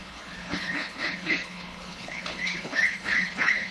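A baby macaque crying in short repeated squeaky calls, about four a second, in two runs.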